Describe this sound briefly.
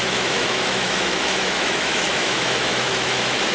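Cessna 172's piston engine and propeller droning steadily, heard inside the cabin in flight, with a steady hiss over it.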